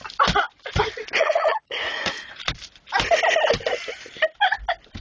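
Dull thumps of a stuffed toy being hit against soft bedding, several times and the strongest about half a second in, mixed with shrill, cackling voice sounds.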